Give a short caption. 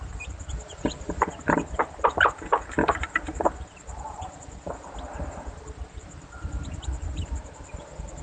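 Domestic hen giving runs of quick short clucks, the food call that draws her chicks to eat, with the chicks peeping softly in between.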